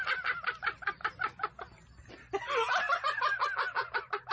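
Chicken clucking: a rapid run of short clucks, about five or six a second, swelling into a louder, fuller cackle a little past the middle.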